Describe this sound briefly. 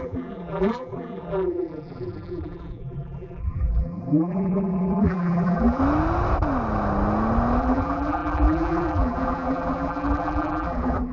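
A 2014 Nissan GT-R's twin-turbo V6 accelerating hard, heard at the tailpipes. The revs climb and fall repeatedly with each upshift. Later a steady, slowly rising drone in a high gear is joined by wind and road noise at speed. The sound cuts between the stock exhaust and the catless, straight-piped Armytrix exhaust.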